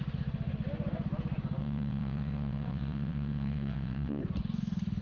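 Small motorcycle engine running at a low, steady, even putter close by. A clattering thump comes about four seconds in.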